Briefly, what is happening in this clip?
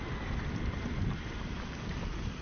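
Wind blowing across the phone's microphone: a steady, uneven low rumble of wind noise.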